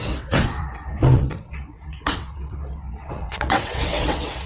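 Handling noises: scattered clicks and light knocks with some rustling as a small plastic toy figure is unhooked from its packaging fastening and handled beside a ceramic mug on a wooden table. The loudest knock comes about a second in.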